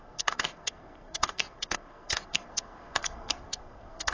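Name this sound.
clicks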